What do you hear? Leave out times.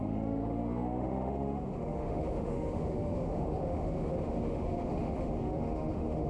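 Motorcycle engine running under way.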